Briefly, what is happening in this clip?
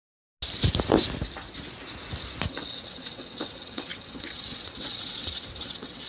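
Light tapping and pattering of an Egyptian gerbil's claws scurrying over a hard floor.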